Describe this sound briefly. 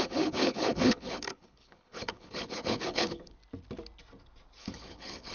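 Hand saw cutting through round wooden poles with steady back-and-forth strokes.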